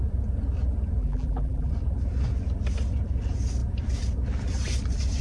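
Steady low hum of a car running, heard inside its cabin, with soft chewing and rustling sounds of someone eating from about halfway in.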